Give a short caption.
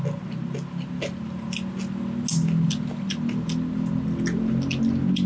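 Close-up eating sounds: a person chewing.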